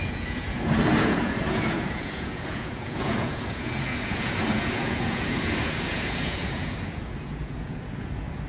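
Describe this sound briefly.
Street traffic rumble on wet roads.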